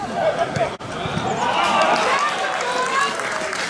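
Several men's voices shouting over one another on a football pitch, loudest in the middle, after a brief drop in sound about a second in.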